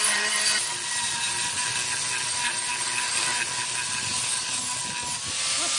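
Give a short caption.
Angle grinder with an abrasive disc grinding a granite countertop edge to a rounded shape: a steady motor whine over grinding noise, its pitch shifting a little as it bears on the stone.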